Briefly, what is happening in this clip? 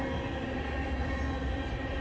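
Loaded tank cars of a freight oil train rolling past: a steady rumble of steel wheels on the rails, with thin, steady wheel-squeal tones over it.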